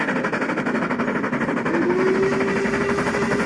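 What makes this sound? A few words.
steam locomotive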